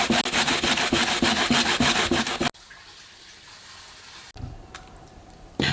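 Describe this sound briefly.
Korean radish rubbed quickly back and forth on a plastic hand grater over a stainless steel bowl.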